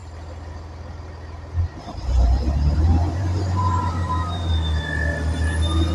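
Chiltern Railways Class 165 Networker Turbo diesel multiple unit pulling away from a station platform. A steady low hum gives way, after a thump about one and a half seconds in, to the louder note of the diesel engines under power, with a high whine rising in pitch as the train gathers speed.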